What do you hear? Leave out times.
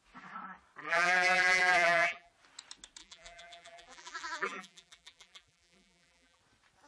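Sheep bleating: two long, loud, wavering bleats.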